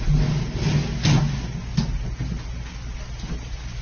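Bumps and knocks of things being handled, with one sharp clack about a second in, the loudest sound, and a lighter knock a second later.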